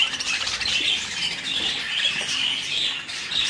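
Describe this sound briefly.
A flock of budgerigars chattering, a dense stream of chirps and warbles with no break, broken by a few short low thumps.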